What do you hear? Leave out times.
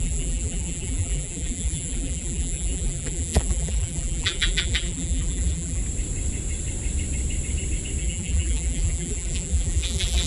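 A steady, high-pitched drone of insects.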